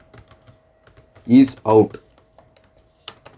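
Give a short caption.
Typing on a computer keyboard: irregular bursts of keystrokes as code is entered, with a faint steady hum underneath.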